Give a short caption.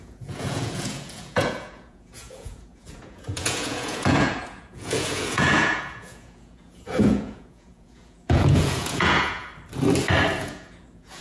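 Stoneware crocks being picked up, shifted and set down on a wooden bench and hardwood floor: a long run of irregular ceramic knocks and scrapes, more than a dozen separate clunks.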